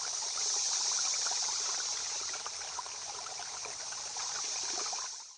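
Running water: a steady rushing hiss with many small trickling ticks, fading out near the end.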